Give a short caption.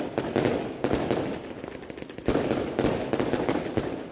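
Fireworks going off in a dense barrage: rapid bangs and crackling from aerial shells and rising comets, in clusters with short lulls between them.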